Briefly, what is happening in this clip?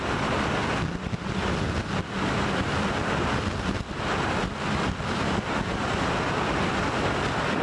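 Airflow rushing over the onboard camera's microphone of an FPV Raptor radio-controlled plane in flight, mixed with its motor and propeller: a loud, steady rush with short dips now and then.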